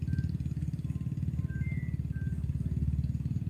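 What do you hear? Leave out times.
A small engine running steadily with a fast, even chug, with a few faint short high chirps over it.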